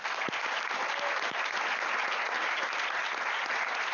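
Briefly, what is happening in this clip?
Audience applauding.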